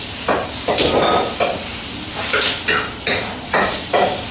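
A series of about ten light clicks and clinks of small hard objects being handled, one with a brief ringing note about a second in.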